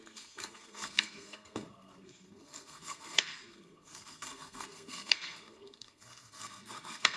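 Kitchen knife slicing a raw cabbage into thin shreds on a wooden cutting board: a crisp rasping through the leaves, with the blade knocking sharply on the board about every two seconds.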